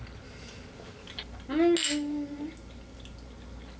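A single sharp clink of glassware or tableware about two seconds in, with a short hum-like vocal tone that rises and then holds for about a second.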